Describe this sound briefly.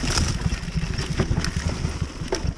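Mountain bike riding fast down a dirt forest trail: a constant wind rumble on the microphone, with the tyres rolling over leaves and dirt and the bike rattling and knocking over bumps.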